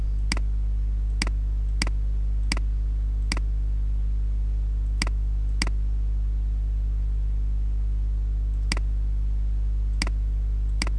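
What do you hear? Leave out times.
Computer mouse button clicks.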